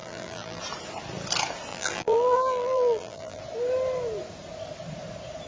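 Domestic cat meowing: a long drawn-out meow about two seconds in and a shorter one about three and a half seconds in, each rising then falling in pitch, with a third starting at the very end. Before them comes a brief scratchy rustle.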